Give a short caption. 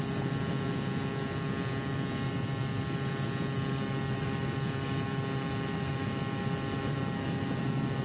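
Sunnysky 2216 KV1250 brushless electric motor turning an APC 9x6 propeller on a Mini Talon RC plane in flight: a steady, many-toned whine over air rush, picked up by a camera on the plane.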